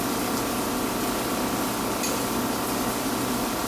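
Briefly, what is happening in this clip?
A steady motor hum with several fixed tones runs throughout, scattered with small pops from a pancake frying in a nonstick pan.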